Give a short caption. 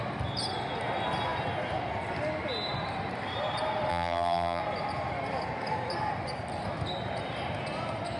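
Indoor volleyball rally in a large, echoing hall: the ball struck a few times.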